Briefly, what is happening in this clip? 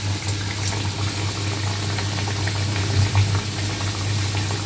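Moong dal kachoris deep-frying in oil in a kadhai, a steady gentle bubbling sizzle with faint crackles, the slow fry on a low flame that makes them crisp. A steady low hum runs underneath.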